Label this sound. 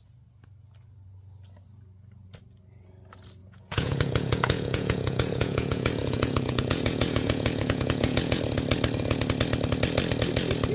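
chainsaw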